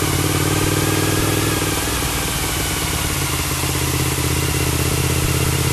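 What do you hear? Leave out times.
Suzuki SV1000S 996 cc V-twin engine heard from the rider's seat at road speed. Its note rises and falls several times as the throttle is rolled on and off, with brief dips at the gear changes.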